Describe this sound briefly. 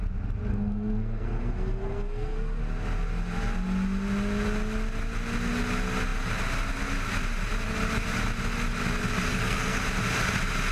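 Ferrari F430's V8 engine running at track speed, heard through heavy wind rush on a camera mounted on the car's front wing.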